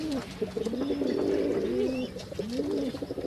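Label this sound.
pigeon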